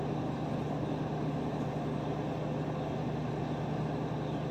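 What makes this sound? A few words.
truck engine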